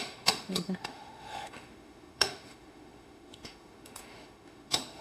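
Metal spoon clinking against a ceramic soup bowl: a few sharp, separate clinks, two close together at the start, one about two and a half seconds in and another near the end, with fainter taps between.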